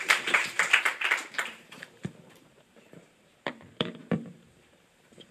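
Audience clapping, dying away about two seconds in, followed by a few separate knocks and bumps.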